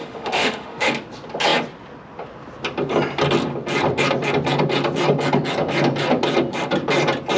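Hand socket ratchet wrench clicking as it runs nuts down onto the hood scoop's mounting studs under the hood. A few slow strokes at first, then from about three seconds in a fast, even clicking of about four to five strokes a second.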